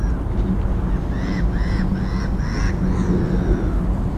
Mayflower Park soundscape
Distant gulls, boats and traffic.
Zoom F3, Pluggy XLR mics